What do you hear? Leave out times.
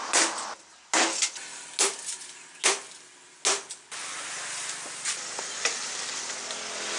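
Hand hammer striking red-hot steel rebar on a steel post anvil as the bar is forged out.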